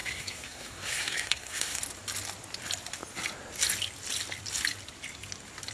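Pebbles and shell fragments clicking and rattling as a hand picks through wet river gravel in a wire-mesh sifting screen.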